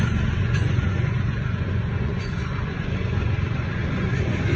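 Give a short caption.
CSX freight train's covered hopper cars rolling past, a steady low rumble of wheels on the rails.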